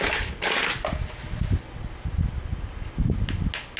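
Hands handling plastic toys: two short crinkling rustles at the start, soft bumps against the cloth-covered surface, then three quick sharp clicks near the end as the toy smartwatch is picked up.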